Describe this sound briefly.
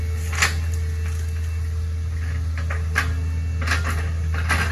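Hitachi ZaXis 48U mini excavator's diesel engine running with a steady low drone as it digs out a ditch, with a few short knocks from the working bucket.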